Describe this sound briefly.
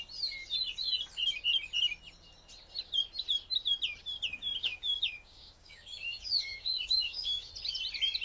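Caged woodlark singing: phrases of rapidly repeated fluty notes and trills, many falling in pitch, with short pauses between phrases.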